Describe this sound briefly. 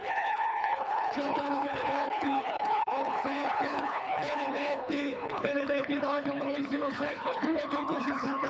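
Trackside spectators shouting and cheering runners on toward the finish of a middle-distance race, many voices overlapping without a break.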